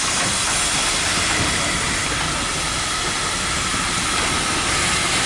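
Steam hissing steadily from the cylinder drain cocks of steam locomotive 433.002 as it creeps forward.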